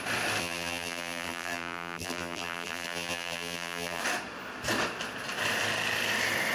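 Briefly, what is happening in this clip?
Computerized mattress side-panel pattern sewing machine running, its needle stitching steadily. The run breaks for a brief pause.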